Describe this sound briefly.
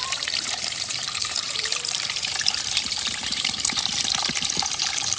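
Water trickling steadily into a garden pond.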